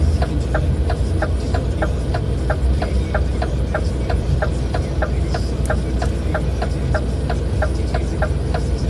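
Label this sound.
vehicle engine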